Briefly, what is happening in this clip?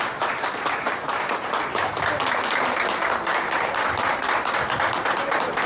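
A crowd clapping and applauding.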